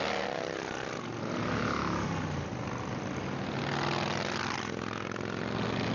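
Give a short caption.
A parade of motorcycles riding past one after another, mostly cruisers and baggers with a few sport bikes, engines rumbling and revving as each passes. The sound is loud and unbroken.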